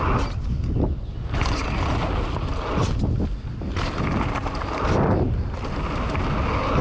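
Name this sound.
wind noise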